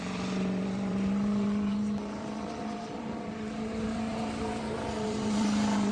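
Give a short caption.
Diesel Ford Super Duty pickup doing a burnout: the engine is held at high revs with a steady pitch that steps up and down a few times, over the noise of the spinning rear tyres.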